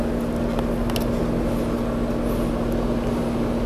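Steady machine hum, a constant low drone with one even tone, with a few faint ticks about a second in.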